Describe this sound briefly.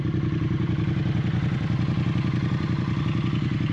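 Triumph Street Twin's 900 cc parallel-twin engine starting: a few clicks.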